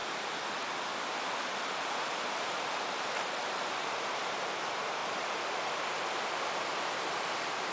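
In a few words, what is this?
river rapids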